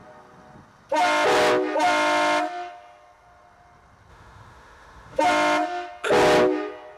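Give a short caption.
Nathan K5LA five-chime air train horn on a Ford F-350 blown in a series of about eight loud blasts of a multi-note chord.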